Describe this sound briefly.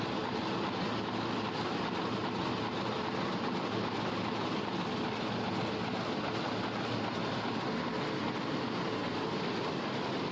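Heidelberg SORMZ two-colour offset printing press running at production speed: a steady, even mechanical running noise from its rollers and sheet feed.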